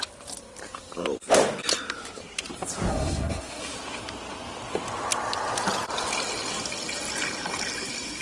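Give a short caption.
Plastic bag of windshield washer fluid being handled and uncapped.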